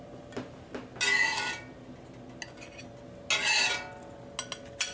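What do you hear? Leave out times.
A metal spatula scraping and knocking on a cast-iron griddle as pancakes are flipped, in about half a dozen short bursts with a sharp click among them, over a steady hum.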